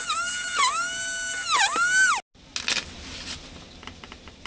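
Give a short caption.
Scroll saw running and cutting a small piece of thin wood with a paper pattern glued on; the hum and blade noise shift several times through the cut.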